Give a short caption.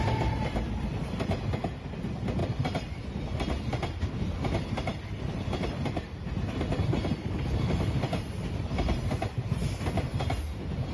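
A container freight train passing close by, its wagon wheels clicking steadily over the rail joints.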